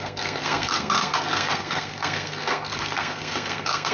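Clear plastic bag crinkling and rustling in irregular crackles as a plastic toy crocodile is pulled out of it.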